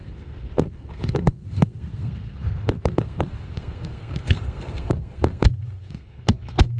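Professional 1.3 aerial firework shells launching from mortar racks and bursting overhead, heard from the firing line. They come as a dense, irregular string of sharp bangs, about fifteen in all, some in quick clusters.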